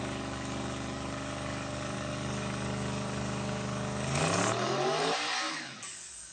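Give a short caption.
6.0-litre LS V8 in a Dodge D100 pickup running on a chassis dyno.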